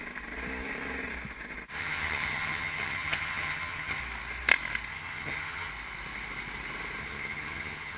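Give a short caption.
KTM enduro motorcycle engine running, heard from the rider's helmet: first a low, steady run with a few sharp knocks.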